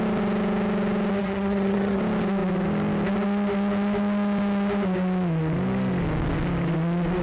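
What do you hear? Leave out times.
Motor and propeller of an FPV model aircraft, heard through its onboard camera: a loud, steady hum with overtones whose pitch wavers with the throttle.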